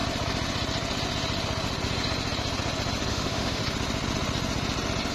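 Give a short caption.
Engine-driven homemade circular saw bench ripping a log lengthwise.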